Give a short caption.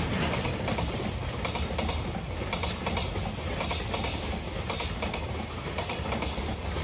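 Freight train passing close by, its wheels clattering over the rails.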